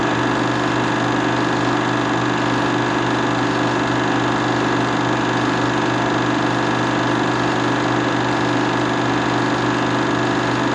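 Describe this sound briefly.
Steady, loud motor hum and whir of a 16mm film projector running at constant speed, unchanging throughout.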